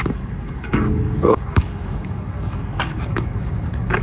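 Basketball thudding on an outdoor court: several separate bounces and hits, the loudest about one and a half seconds in.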